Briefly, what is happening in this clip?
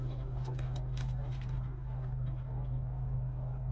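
A vehicle engine idling steadily.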